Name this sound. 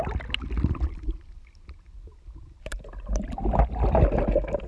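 underwater bubbles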